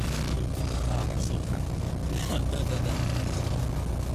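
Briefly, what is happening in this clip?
Inside a MAZ 203 city bus under way: the diesel engine's steady low drone with road noise and a few light rattles.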